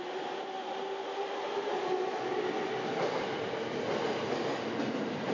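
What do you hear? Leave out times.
Electric trains running past a station platform: a loud, continuous noise of wheels on rail with clattering over the rail joints and steady whining tones.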